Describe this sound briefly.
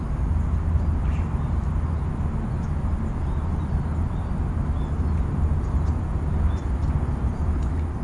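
Outdoor lakeside ambience: a steady low rumble with a few faint short chirps scattered through it.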